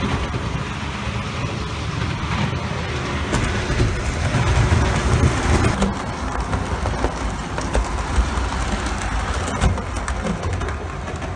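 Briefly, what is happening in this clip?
Model railway train running along the track: a steady low rumble and motor hum, with scattered clicks of the wheels over the rail joints.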